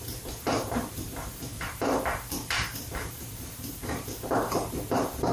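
Hand screwdriver turning a screw through a towel-ring bracket into a hollow-door anchor: faint, irregular clicks and scrapes with each twist.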